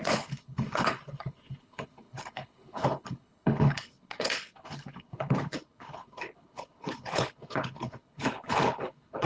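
Cardboard hockey card box being torn open by hand and its packs pulled out and set down: a run of short, irregular tearing and rustling scrapes.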